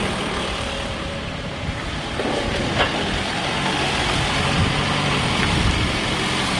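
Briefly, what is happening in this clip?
Toyota forklift engine running at a steady idle.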